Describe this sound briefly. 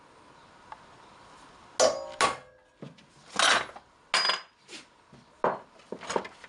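Hammer tapping a metal punch against a steel barrel hoop to mark the spots for drilling: sharp metallic clinks, each with a brief ring, about ten taps at uneven intervals, some in quick pairs.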